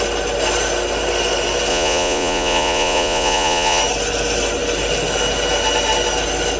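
Benchtop band saw running with a steady hum, its blade cutting through a piece of wood fed by hand across the table.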